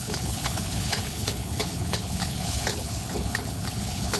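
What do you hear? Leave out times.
Metal spatula scraping and clacking rapidly against a steel wok as food is stir-fried and sizzles over a high gas flame, with a steady low rush from the burner underneath.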